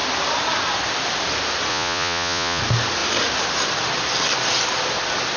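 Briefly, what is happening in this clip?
Cleaver knocking now and then on a wooden chopping block while slicing raw fish into thin slices, over a steady rush of running water.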